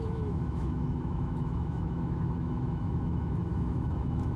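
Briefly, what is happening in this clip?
Jet airliner cabin noise while taxiing: the engines run at idle, giving a steady rumble with several steady hums.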